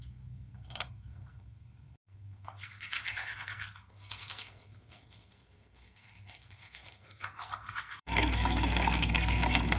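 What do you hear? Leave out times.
Teeth being brushed with a manual toothbrush, scrubbing in short uneven strokes.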